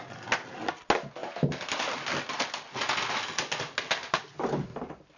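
Fingerboard (a miniature finger skateboard) rolling and clattering on a hard floor: a rough rolling noise broken by many sharp clacks, fading out near the end.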